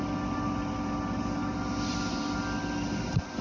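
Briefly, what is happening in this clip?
Steady rumble of automatic car wash tunnel machinery (pumps, motors and spraying water), heard through a glass viewing window.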